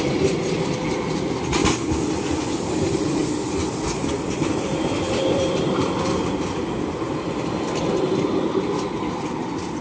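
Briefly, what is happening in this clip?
Tram running on street track.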